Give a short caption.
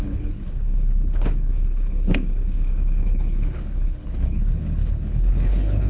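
Car driving, with engine and tyre noise heard from inside the cabin.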